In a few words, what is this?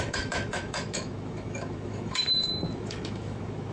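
hammer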